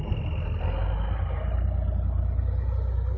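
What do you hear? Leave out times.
Six-wheeled trial truck's engine running with a steady low rumble as it drives off across rough ground.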